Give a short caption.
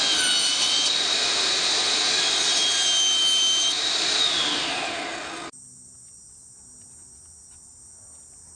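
Table saw running and cutting through a black plastic snorkel intake connector tube, its high whine shifting in pitch as the blade works through the plastic.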